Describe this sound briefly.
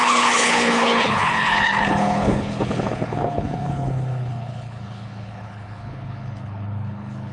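Subaru Impreza WRX STI's turbocharged flat-four held at high revs while the tyres spin and squeal in a smoky drift.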